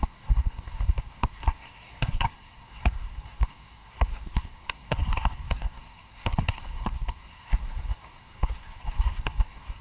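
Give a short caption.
Norco Team DH downhill mountain bike rattling and knocking over a rough dirt trail at speed, with many sharp clicks and clatters throughout. Wind rumbles on the microphone, rising and falling with the speed.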